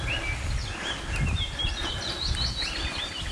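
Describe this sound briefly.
Woodland songbirds singing, a steady run of short high chirping notes repeated throughout, with a low uneven rumble underneath.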